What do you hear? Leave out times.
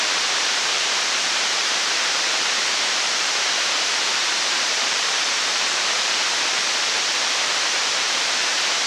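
Staged-combustion liquid-propellant rocket engine of about 9 tonnes thrust firing at steady thrust in a hot-fire test.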